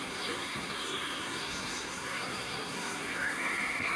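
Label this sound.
birds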